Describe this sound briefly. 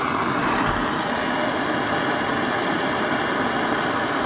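Handheld propane torch burning with a steady hiss, its flame heating an ATV's rear wheel-bearing housing so the press-fit bearing will break free.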